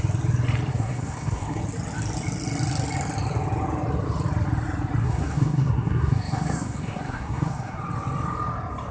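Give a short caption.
Engine running with a low drone that swells and fades several times, over faint background voices.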